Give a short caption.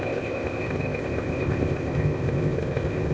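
Top-loading agitator washing machine running.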